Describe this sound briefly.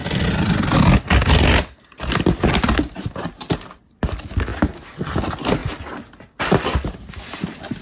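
Packing tape being torn and peeled off a cardboard box, with the cardboard scraping, in irregular bursts of rustling and ripping.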